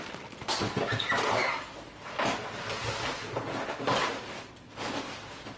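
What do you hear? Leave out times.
Unpacking noise.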